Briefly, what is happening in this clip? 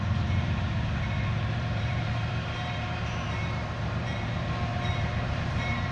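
Union Pacific GE diesel freight locomotives, an AC45CCTE leading an AC44CW, approaching with their engines running and growing gradually louder.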